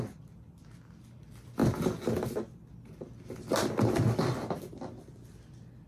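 Hard plastic action-figure parts knocking and clattering as they are rummaged out of a plastic tub, in two bursts about one and a half and three and a half seconds in.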